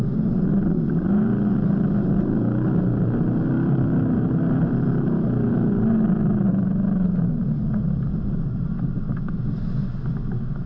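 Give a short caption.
Four-wheel-drive engine running steadily at low speed, heard from inside the cabin.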